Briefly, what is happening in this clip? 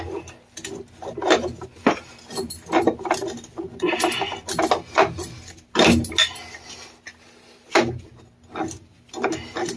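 Irregular metal clinks and knocks as a pipe wrench is set on and worked against the pipe fittings by a water meter to loosen a joint.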